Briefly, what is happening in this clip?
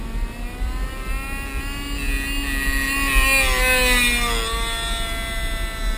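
Evolution GX10 10cc two-stroke petrol engine of a Precedent T180 RC plane in flight.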